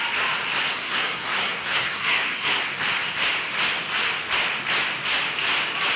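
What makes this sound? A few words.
audience applause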